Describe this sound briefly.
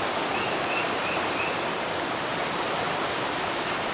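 Steady rush of flowing mountain water, a stream running below a waterfall.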